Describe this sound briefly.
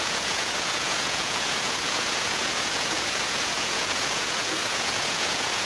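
A steady, even hiss that does not change, with no distinct knocks, voices or other events.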